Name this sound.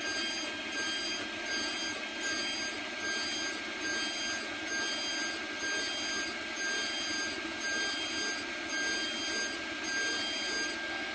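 CNC router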